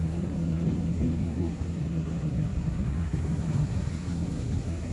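Jeep Wranglers driving slowly past one after another, their engines running steadily at low speed.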